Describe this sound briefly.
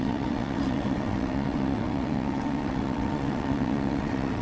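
Truck-mounted wood chipper running steadily, with a constant engine tone.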